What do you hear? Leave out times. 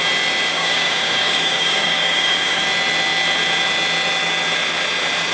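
Helicopter engine and rotor running steadily, heard from inside the cabin, with a constant high whine over a dense rushing noise.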